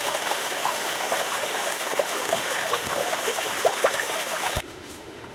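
A shallow stream babbling and trickling over stones. It cuts off suddenly about four and a half seconds in, leaving a much quieter background.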